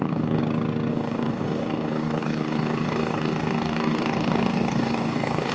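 UH-72 Lakota helicopter hovering and approaching low, its rotor beating rapidly over the steady whine of its turboshaft engines, getting a little louder near the end.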